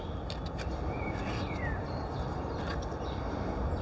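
Steady outdoor background rumble, with one short falling bird chirp about one and a half seconds in and a few faint light clicks.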